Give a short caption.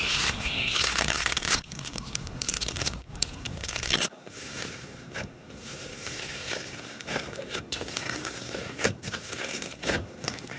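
A string of slime ASMR handling sounds.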